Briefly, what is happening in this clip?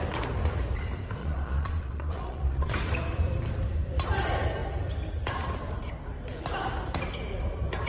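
Badminton rally.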